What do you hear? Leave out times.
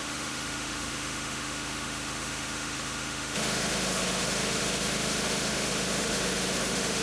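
Small engine of a truck-mounted pesticide sprayer pump running steadily while a hose sprays the pine trees.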